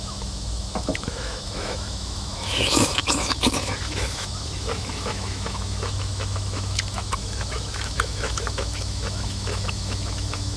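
Close-miked eating sounds of a mukbang: chewing, with chopsticks clicking against the food and bowl, and a louder burst of eating noise about two and a half seconds in. Behind it are a steady high insect buzz and a steady low hum, which stops just before the end.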